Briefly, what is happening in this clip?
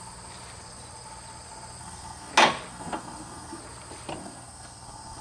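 Outdoor summer ambience with insects chirping steadily, broken by a few dull thumps.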